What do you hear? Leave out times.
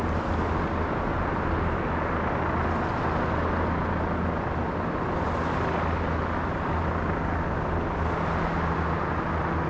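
Steady road traffic noise from cars driving past on a multi-lane highway, with a constant low hum underneath.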